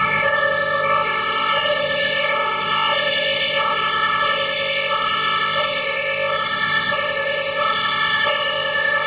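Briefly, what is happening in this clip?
Two-tone emergency siren of a Rosenbauer Panther 8x8 airport crash tender, switching steadily back and forth between two pitches.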